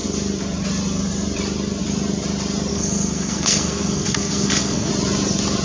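A steady low mechanical hum, with a short rising high chirp about halfway through and three sharp clicks just after it.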